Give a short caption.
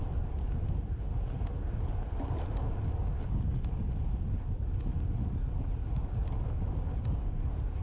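Wind buffeting the microphone of a handlebar camera on a moving road bicycle, with a steady hiss of tyres on a wet road.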